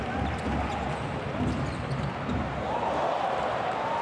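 Live basketball game sound in an arena: a ball bouncing on the hardwood court and sneakers squeaking over steady crowd noise, the squeaks strongest near the end.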